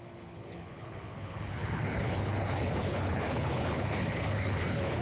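A train approaching and passing at speed: a rushing, rumbling noise that builds over the first two seconds, then holds loud and steady.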